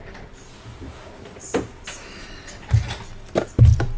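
Cardboard trading-card hobby boxes being handled: a few short knocks and rubs as a box is slid off the stack and lifted, with a couple of louder thumps near the end.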